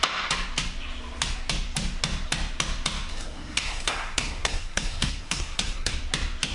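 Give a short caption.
Metal meat mallet, flat side down, pounding chicken tenderloins between sheets of wax paper on a stone countertop.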